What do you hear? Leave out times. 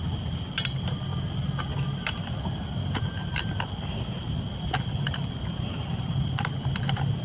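Scattered sharp metallic clicks and taps from a socket wrench working the retaining nut of a circular toothed brush-cutter blade on its gearbox shaft as the blade is tightened down, about a dozen at irregular intervals over a steady low background rumble.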